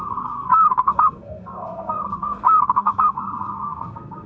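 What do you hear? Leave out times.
Zebra doves (perkutut) cooing in repeated stuttering phrases, several birds calling back and forth so that the calls overlap and follow one another almost without a break.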